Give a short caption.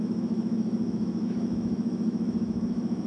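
A steady low engine drone with a fast flutter, over a constant high trill of insects.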